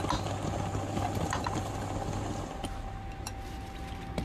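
Cut Thai round eggplant wedges tumbling from a glass bowl into a pot of coconut-milk curry. Two sharp knocks come about a third of a second and one and a half seconds in, with fainter ticks and soft rustling through the rest.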